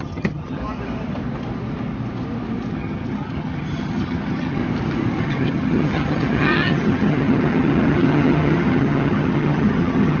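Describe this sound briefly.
R32 subway train pulling into the station and slowing to a stop.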